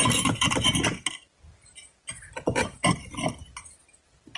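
Light clicks and scrapes of a metal speed square being set and held against a hollow clay brick, with a pencil scratching a marking line along its edge.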